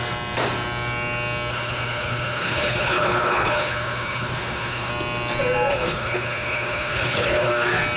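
Electric hair clippers running with a steady buzz. It swells louder and rougher twice, around two and a half and seven seconds in, as the blades are pushed through the hair on a man's head.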